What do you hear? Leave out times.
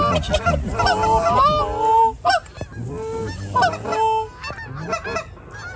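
Flock of Canada geese honking and clucking: many overlapping calls, repeating without a break.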